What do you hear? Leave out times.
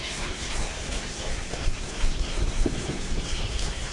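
Chalkboard duster rubbing over a blackboard to erase it: continuous scrubbing strokes with small knocks.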